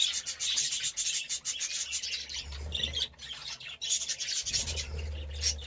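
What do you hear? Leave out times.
A flock of budgerigars chattering and chirping nonstop, many birds at once, in rapid overlapping twitters. A low rumble comes and goes several times underneath.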